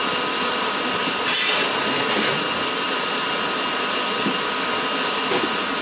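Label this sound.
machine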